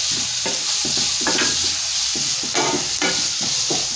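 Chopped onions and fresh tomatoes sizzling in hot mustard oil in a black kadai. A wooden spatula scrapes and knocks against the pan as it stirs them, about three strokes a second, over a steady frying hiss.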